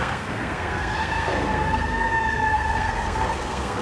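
Mercedes-Benz SUV running in an underground car park: a steady low engine rumble, with a high, steady squealing tone that lasts about two and a half seconds.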